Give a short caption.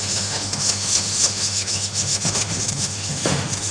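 Wire balloon whisk beating a thin milky liquid in a stainless steel bowl: a fast, continuous scraping and clinking of the wires against the metal, with light sloshing.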